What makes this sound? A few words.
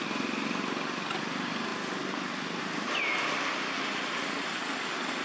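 animal call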